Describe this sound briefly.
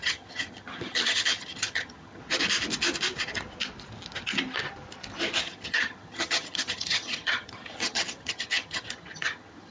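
Kitchen knife slicing kweni mango into strips on a plastic cutting board: irregular soft cuts and taps of the blade on the board.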